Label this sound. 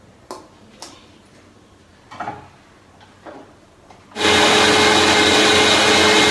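mixer grinder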